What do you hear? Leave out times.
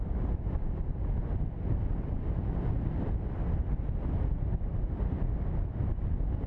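Cruiser motorcycle riding at road speed: the engine runs steadily under heavy wind rush on the microphone.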